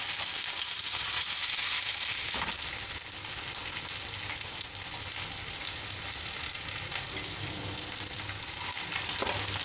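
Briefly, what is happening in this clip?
Hot oil sizzling and crackling in a frying pan around two masala-coated pomfret, fried through and being lifted out of the oil with a steel slotted spoon.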